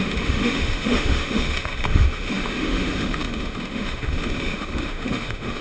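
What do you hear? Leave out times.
Enduro motorcycle engine running under load, its pitch rising and falling as the throttle is worked over rough rocky ground, with frequent knocks and clatter from the bike jolting over rocks.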